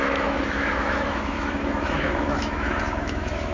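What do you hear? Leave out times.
Aircraft engine droning steadily, a continuous even hum with no break.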